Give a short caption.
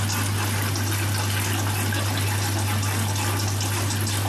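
Candy front-loading washing machine filling with water on its final rinse: a steady rush of inflowing water, which carries the fabric softener into the drum, over a constant low hum.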